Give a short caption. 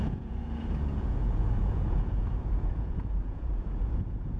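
A car driving, its engine and tyre noise making a steady low rumble heard from inside the vehicle.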